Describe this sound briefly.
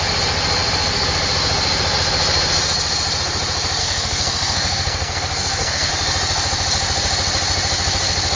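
Sawmill log saw and its drive engine running steadily while the blade cuts lengthwise through a mahogany log. The engine drones low under a high hiss from the cut, and the hiss grows and fades several times as the log is fed.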